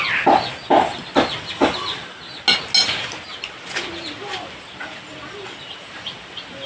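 A hen clucking in a steady run, about two clucks a second, stopping a little over one and a half seconds in; a metal spoon clinks twice on a ceramic plate about two and a half seconds in, then only faint, softer animal calls follow.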